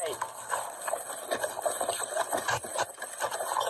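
A close-range physical struggle picked up on a police body camera: clothing and bodies rubbing against the camera, with scattered knocks and rattles. A man says "hey, hey" at the very start.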